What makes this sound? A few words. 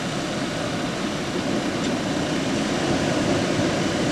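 wind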